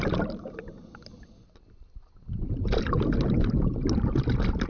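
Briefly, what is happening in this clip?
A scuba diver's regulator exhausting breath underwater.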